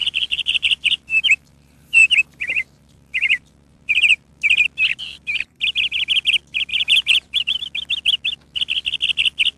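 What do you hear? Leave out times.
Newly hatched songbird nestlings begging in a ground nest: high chirps in quick runs, broken by short pauses and single chirps.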